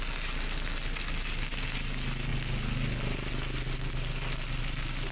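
Chicken and pork belly sizzling on a hot grill pan, a steady frying hiss. A brief knock right at the start.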